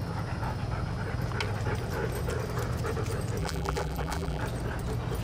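Dogs, a Doberman and a husky, panting faintly, with one sharp click about one and a half seconds in and a few softer ticks later.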